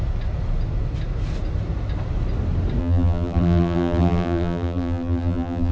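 Kenworth T680 semi truck's diesel engine running under way, heard from the cab: a steady low rumble, with a whine that rises about two and a half seconds in, dips, and climbs again near the end as engine speed changes.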